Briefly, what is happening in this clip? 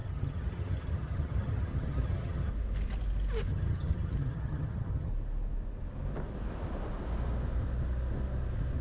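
Car driving slowly on a snow-covered street, a steady low rumble of engine and tyres on snow.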